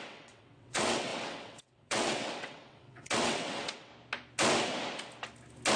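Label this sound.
rifle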